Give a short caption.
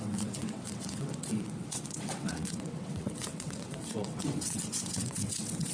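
Scissors snipping open a foil Pokémon booster pack wrapper, with many short sharp cuts and the crinkle of the foil being handled.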